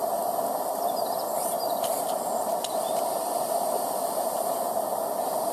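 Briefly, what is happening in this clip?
Steady hiss from a gas-fired live-steam G-scale locomotive, a Regner RhB Mallet, under steam.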